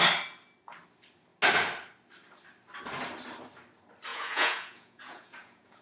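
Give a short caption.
Kitchen handling noises.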